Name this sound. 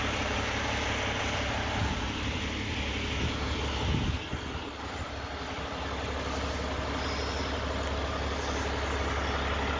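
truck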